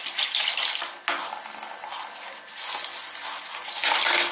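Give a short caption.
Iron scissors being washed in a sink: a brush scrubbing and water splashing in irregular stretches, with the metal clinking and knocking against the basin now and then.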